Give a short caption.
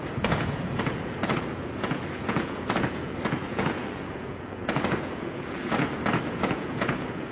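A dense, continuous barrage of fireworks.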